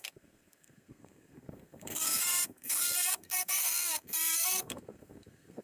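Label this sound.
power drill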